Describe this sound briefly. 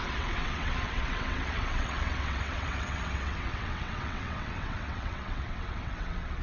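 Heavy diesel truck engines running close by as semi-trucks move slowly past, a steady loud rumble.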